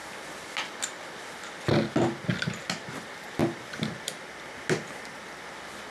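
Quick-release bar clamps being released and handled, and a taped bundle of thin plywood strips set down on a wooden workbench: a scatter of sharp clicks and knocks, loudest about one and a half seconds in.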